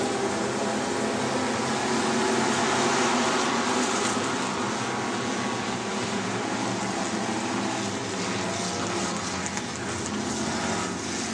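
Several dirt-track Super Stock race cars' engines running together around the oval, a loud, steady, layered engine noise that swells slightly about two and a half seconds in as the pack goes by.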